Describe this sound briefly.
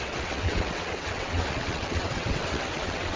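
Wind blowing over the microphone with the wash of surf behind it, a steady noise with gusty low rumbling.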